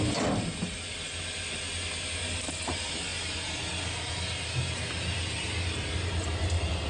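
Diesel locomotive cab noise: a steady hiss over the low drone of the engine, with a few scattered clicks and knocks.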